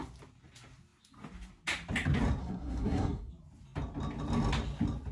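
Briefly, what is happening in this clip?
Groceries being put away in a fridge: several bouts of rustling and items knocking against shelves.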